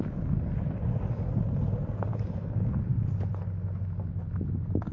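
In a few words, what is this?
truck engine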